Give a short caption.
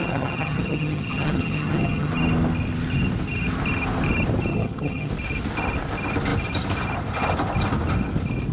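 Driving noise from a GMC Safari van towing a heavily loaded trailer: wind on the microphone, tyre and road noise, and scattered knocks and rattles.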